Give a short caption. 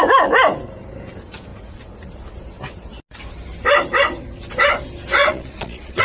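Young Jindo puppies whining and yipping.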